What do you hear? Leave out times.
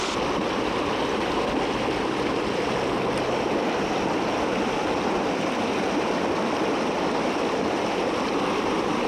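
River water rushing steadily, from a river running high after a week of rain storms.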